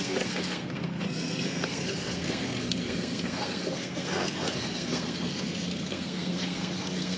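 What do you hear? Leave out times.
Steady low hum of a trolling motor.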